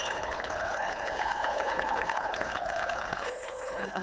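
Audience clapping and cheering, with voices calling out over the applause. Near the end a short, loud steady tone cuts in for about half a second.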